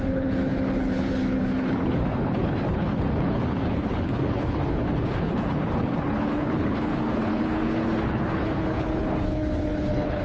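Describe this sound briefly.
2021 Polaris Indy XC 850 snowmobile's 850 two-stroke twin engine running at trail speed.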